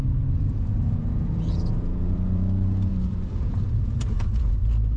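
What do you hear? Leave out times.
BMW E46 330i's 3.0-litre straight-six heard from inside the cabin, revs repeatedly falling on braking for corners and climbing again under acceleration between roughly 2,000 and 4,500 rpm. A low tyre and road rumble runs underneath, with a few sharp clicks.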